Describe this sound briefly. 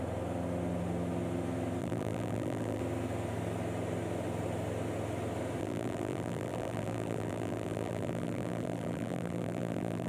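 Van's RV-8 light aircraft's piston engine and propeller running steadily in flight, starting abruptly a moment in, with small shifts in pitch as power and airspeed change.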